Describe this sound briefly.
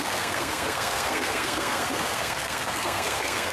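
Steady rushing of a shallow river flowing fast over riffles, with no let-up.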